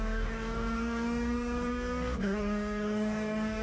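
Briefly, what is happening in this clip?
Mazda MX-5 Cup race car's four-cylinder engine heard from the cockpit at racing speed.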